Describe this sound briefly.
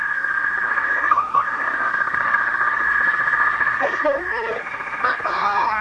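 Slow-scan television signal downlinked from the Space Shuttle Challenger, heard from the ham receiver: a steady high warbling tone with a fine rapid pulse as the picture is sent line by line.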